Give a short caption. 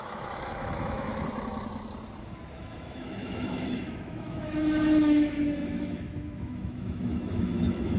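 Diesel railcar approaching and passing close by.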